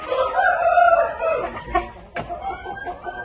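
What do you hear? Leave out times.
Penned Shamo chickens.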